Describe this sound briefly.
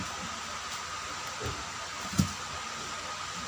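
Steady whirring hiss with a faint whine, as of an electric fan running, with three short soft knocks from hands handling a nylon cord.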